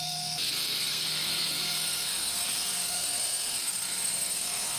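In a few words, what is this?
table saw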